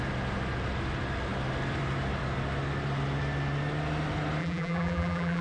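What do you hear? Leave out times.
1979 Scorpion Whip snowmobile's Cuyuna 440 two-stroke twin running under way along the trail, heard close from the sled.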